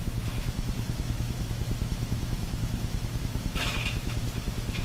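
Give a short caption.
A steady low hum throughout.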